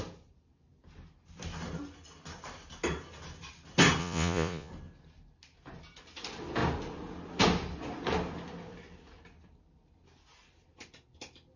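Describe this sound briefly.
A run of irregular knocks, bumps and clatter.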